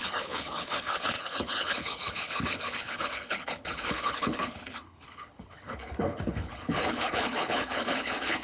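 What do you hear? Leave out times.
Hand scraper rasping flaking rust off sheet-steel fog-machine casing in quick repeated strokes.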